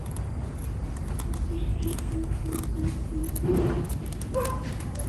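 Large scissors snipping through thin cotton fabric in a string of short cuts.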